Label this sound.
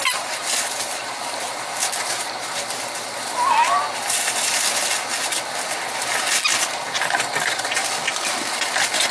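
packaging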